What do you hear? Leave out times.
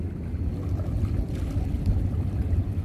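Sea ambience: a steady low rumble with water lapping.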